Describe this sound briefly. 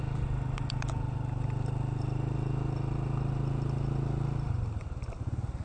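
Honda CG 125 motorcycle's single-cylinder four-stroke engine running on the move, picked up close by a handlebar-mounted camera, with road and wind noise.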